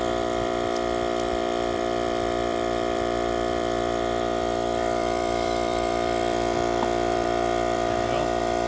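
Husky portable tire inflator's small compressor running steadily at an unchanging pitch, pumping air into a yard cart tyre through a chuck on a newly fitted valve stem.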